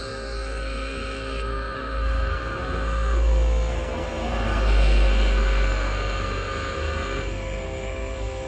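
Vacuum pump of an LCD separator machine running with a steady electrical hum. Higher whining tones drop out and come back a few times over it.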